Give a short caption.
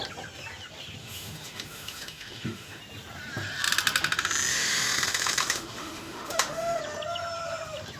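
Hens and roosters in a barn pen clucking and calling.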